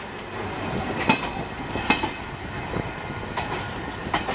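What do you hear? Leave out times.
Passenger train cars rolling past close by, their wheels clicking and clacking over rail joints.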